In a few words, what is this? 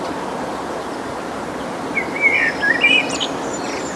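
songbird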